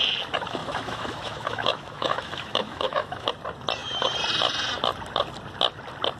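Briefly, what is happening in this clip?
A dense flock of American coots and ducks splashing and jostling on the water as they crowd in for food, with many short splashes and pecks and grunting calls.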